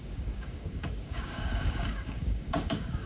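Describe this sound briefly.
Sony DTC-59ES DAT deck's cassette mechanism: button and compartment clicks, with short motor whirrs as the cassette compartment opens and closes and the tape loads.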